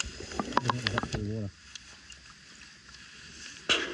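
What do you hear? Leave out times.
Water sloshing and rushing around a submerged camera, heard muffled, as people wade through a shallow pool.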